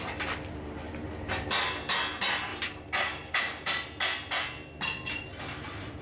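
Hammer blows on a steel-pipe chair frame: a quick run of sharp strikes, about three a second through the middle.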